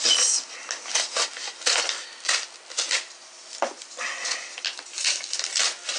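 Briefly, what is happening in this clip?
A paper envelope being cut open with scissors and handled: irregular paper crinkling and rustling with many sharp snips and crackles.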